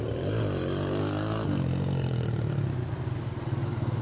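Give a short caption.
ATV engine running steadily as the quad crawls through mud.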